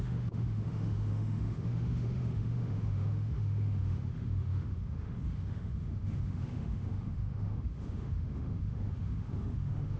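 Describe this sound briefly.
Side-by-side UTV engine running steadily under way, its pitch shifting a little as the throttle changes.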